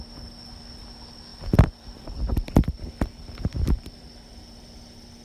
Soundscapes > Nature
Night summer Bugs in Ansan-si. South Korea.
Night and rain. Bugs and water drops. Ansan-si. South Korea.